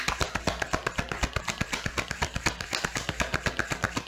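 A deck of tarot cards being shuffled by hand: a fast, steady run of light card clicks, about ten a second.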